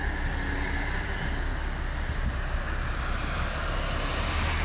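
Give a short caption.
Star 244 fire engine's diesel engine idling with a steady low rumble.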